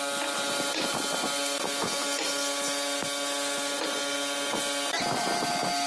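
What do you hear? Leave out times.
Pine boards being set down and handled on a wooden workbench.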